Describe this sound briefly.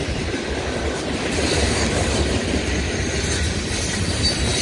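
Freight train's covered hoppers and tank cars rolling past close by: a steady rumble and clatter of steel wheels on the rails.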